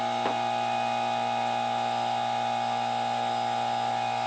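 Steady electrical hum with a whine layered above it from a test load drawing about 1 amp through a MOSFET power-redundancy circuit. Near the end the tones shift in pitch and the low hum gets louder as the current is turned up.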